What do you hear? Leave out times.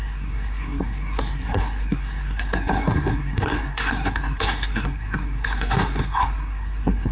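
Stainless steel saucepan clinking and knocking as steamed rice is tipped and shaken out of it onto a ceramic plate, with irregular sharp knocks.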